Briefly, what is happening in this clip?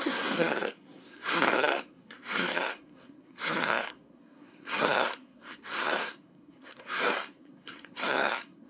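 Chunks of bulk cornstarch being chewed.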